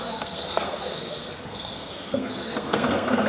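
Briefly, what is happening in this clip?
Outdoor football training ambience.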